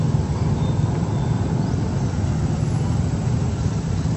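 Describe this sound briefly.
Steady loud rumble of motor-vehicle noise, strongest in the low range.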